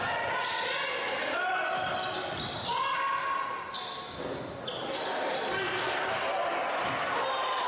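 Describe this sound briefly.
Basketball game sound in a gym: indistinct voices of players and spectators calling out, with a ball bouncing on the hardwood court.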